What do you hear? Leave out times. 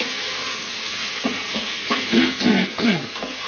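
Chopped onions, leeks, celery and carrots sizzling in butter in a stainless steel pot over a gas flame, with a steady frying hiss.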